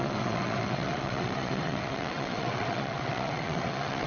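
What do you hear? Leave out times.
DSB ME class diesel-electric locomotive, with its EMD two-stroke V16 engine, working hard as it passes with a double-deck train.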